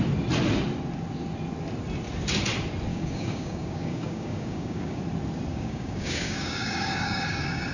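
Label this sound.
train doors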